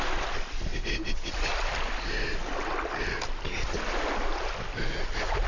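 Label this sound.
lake waves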